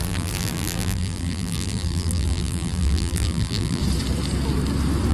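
Wood campfire crackling under a cast-iron griddle, with French toast sizzling on it and occasional small pops.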